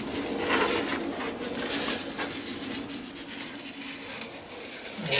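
Paper tissue rubbing and scrubbing around the inside of the metal reservoir bowl of a Yamaha XS650 front brake master cylinder, cleaning out crud. Louder rubbing near the end.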